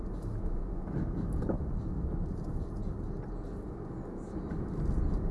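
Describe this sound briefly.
Land Rover Discovery 4 crawling in low range over a rutted forest track, heard from inside the cabin: a steady engine and drivetrain drone with scattered knocks and clicks.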